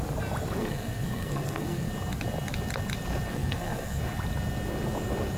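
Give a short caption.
Water sloshing and splashing in a shallow pond as someone moves through it, with a few sharper splashes over a steady low rumble.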